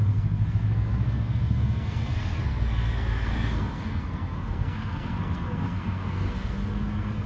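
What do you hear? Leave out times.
Street ambience: traffic passing on a nearby road under a steady low rumble, with faint indistinct voices now and then.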